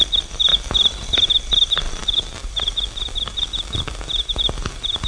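Crickets chirping: a steady run of short high-pitched chirps, each of two or three quick pulses, about three a second, with faint scattered taps underneath.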